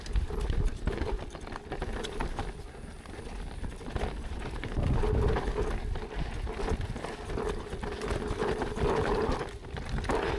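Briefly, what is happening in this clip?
Mountain bike riding down a rocky trail: tyres and frame clattering over rocks and roots in a continuous, irregular rattle, with a deep rumble underneath.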